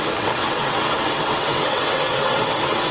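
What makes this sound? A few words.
blender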